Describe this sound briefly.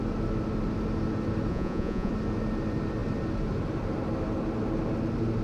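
Piper Meridian M500's Pratt & Whitney PT6A turboprop running steadily on the ground: a constant drone with a steady high whine, unchanging in pitch.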